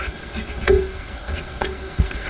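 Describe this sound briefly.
Wire cutters snipping through old wiring and tape inside a vintage tube radio chassis: a handful of sharp clicks.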